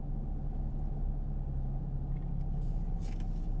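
Car engine running with a steady low hum, heard from inside the cabin.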